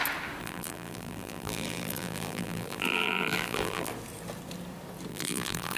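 A sharp metallic click with a short ring, then scattered light clicks and handling noise as a yellow plastic chamber flag is fitted into the open action of a scoped Pachmayr Dominator single-shot pistol on a wooden bench.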